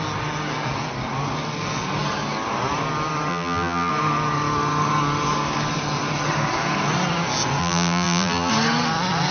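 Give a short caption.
Several 1/5-scale petrol RC cars' two-stroke engines racing together, with pitches overlapping and rising and falling as they rev and back off.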